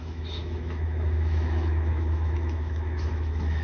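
A 1966 MGB being rolled slowly by hand in gear, making a steady low rumble, so that the engine turns toward top dead centre.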